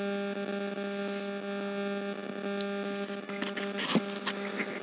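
Steady electrical hum, a low buzz with even overtones, with a few faint ticks near the end.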